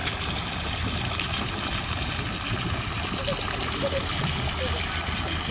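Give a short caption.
Water splashing and trickling steadily into a small concrete pond from an inflow jet.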